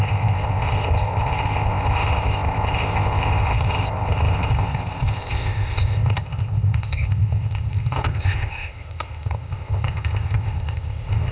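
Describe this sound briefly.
Wind and road noise on a handlebar-mounted camera of a moving bicycle: a heavy steady rumble with tyre hiss and scattered clicks and rattles from bumps in the road.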